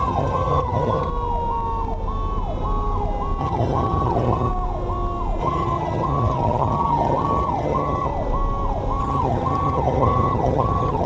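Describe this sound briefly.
Fire apparatus sirens heard from inside the cab while responding: one siren pulses rapidly up and down the whole time.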